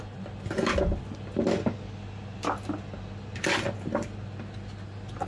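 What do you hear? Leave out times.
Chopped vegetable pieces being set down by hand on a foil-lined baking tray: a series of short taps and foil crinkles at irregular intervals.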